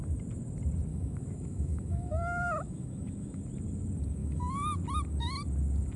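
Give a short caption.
Baby monkey calling.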